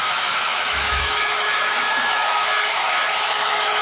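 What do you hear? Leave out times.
John Frieda Salon Style 1.5-inch hot air brush running steadily.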